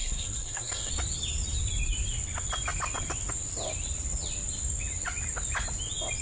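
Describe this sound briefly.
Red junglefowl hens clucking in short bursts throughout, over a steady high-pitched insect drone and scattered high chirps.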